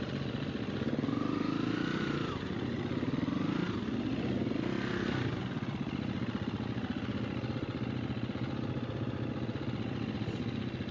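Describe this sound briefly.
Dirt bike engine running under way, revving up and down with the throttle, its pitch rising and falling several times.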